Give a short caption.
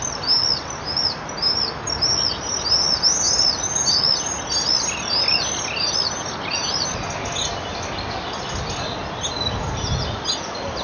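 Bird chirps over a steady background hiss.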